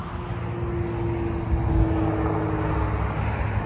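Interstate highway traffic passing below: a steady rush of tyre and engine noise, with a steady hum standing out over it for a couple of seconds.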